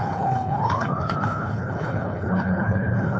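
Police cruiser's siren wailing: one tone that sinks slowly, sweeps up over a couple of seconds, then starts falling again, heard from inside the car over the low rumble of the engine and tyres at speed.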